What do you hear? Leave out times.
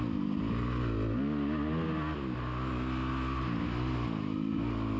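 Dirt bike engine revving and easing off over and over, its pitch rising and falling with the throttle and gear changes.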